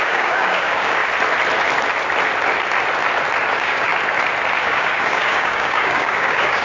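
Audience applauding steadily, a dense, even clapping that holds its level throughout.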